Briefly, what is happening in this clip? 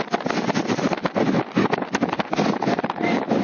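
Wind blowing across the microphone in uneven gusts, a loud rushing noise that surges and drops many times.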